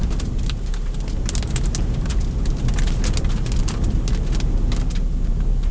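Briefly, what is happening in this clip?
Inside a vehicle on the road in a severe storm: a steady low rumble of wind and vehicle noise.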